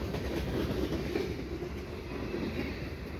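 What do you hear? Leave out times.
CN freight train cars rolling past in a steady rumble, the wheels clicking rhythmically over rail joints.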